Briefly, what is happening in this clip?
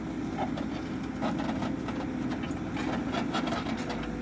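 Hidromek backhoe loader's diesel engine running steadily while the machine works, with frequent short knocks and clanks.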